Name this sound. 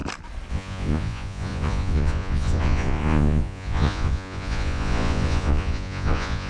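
mountain bike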